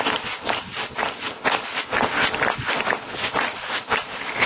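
A cat's rough tongue licking a human fingertip: faint, wet rasping clicks, about two a second.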